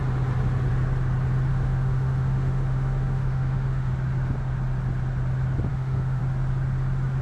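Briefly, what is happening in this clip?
A 1966 Ford F100 pickup's 302 (5.0-liter) V8 running at a steady cruising speed, heard from inside the cab as a constant low engine drone over road noise.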